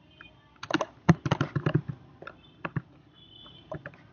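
Typing on a computer keyboard: a quick run of keystrokes about a second in, then a few scattered single keys.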